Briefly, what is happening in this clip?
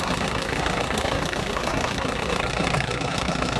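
1946 Case DC tractor's four-cylinder engine running steadily.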